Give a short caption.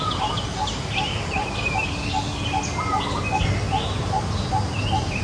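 Several wild birds calling together: varied high chirps and twisting whistles, over a fast, even series of lower pulsed notes that runs most of the time.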